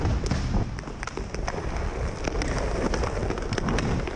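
Hockey skates scraping and carving on ice, with many sharp clicks of sticks and puck, over a low rumble of wind on the microphone.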